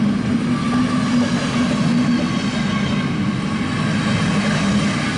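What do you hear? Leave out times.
A train of passenger coaches rolling past close by: a steady rumble of wheels on the rails with a steady low hum.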